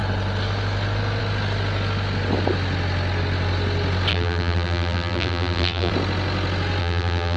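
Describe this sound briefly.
Gehl skid steer's diesel engine running steadily as the machine carries a round bale and a hay ring on its spear. Over it is a wavering whine.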